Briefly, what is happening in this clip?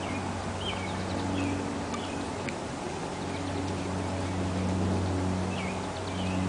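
Old English Sheepdog chewing raw chicken on the bone, with a few sharp cracks, over birds chirping and a low steady hum that fades in and out.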